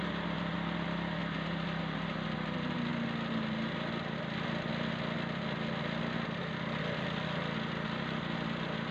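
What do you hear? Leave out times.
GX160-type single-cylinder four-stroke engine running a primed centrifugal water pump at a steady speed, its pitch shifting slightly a few times as the pump takes up water. Water splashes out of the pump.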